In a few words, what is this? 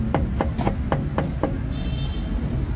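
cleaver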